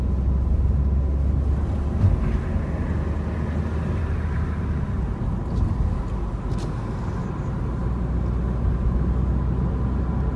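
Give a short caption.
Car driving along a city street, heard from inside the cabin: a steady low rumble of engine and road noise that swells and eases, with a few light clicks and a faint steady high tone.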